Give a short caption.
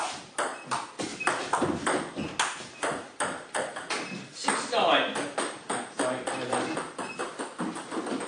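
Table tennis rallies: the celluloid-type ball clicking off the bats and the table in quick, irregular runs, with short breaks between points. Voices are heard now and then.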